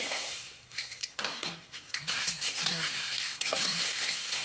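Dry puffed rice pouring into a stainless steel vessel with a light rustle, then a spoon stirring it through the vegetables and spices, rustling and clinking against the steel from about one and a half seconds in.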